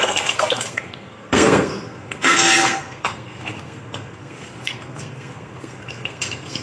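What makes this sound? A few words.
pouring liquid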